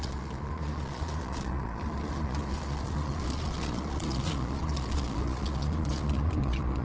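Dry grass stems and pine needles crackling and rustling as a hand parts them and picks chanterelle mushrooms, in irregular sharp clicks over a steady low rumble.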